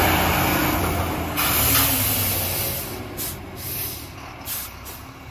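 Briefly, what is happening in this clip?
Volvo A25E articulated dump truck's diesel engine running under load and revving as the truck works and drives about.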